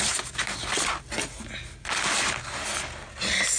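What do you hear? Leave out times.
Crumpled brown packing paper rustling and crinkling as it is pushed and pulled aside inside a cardboard box.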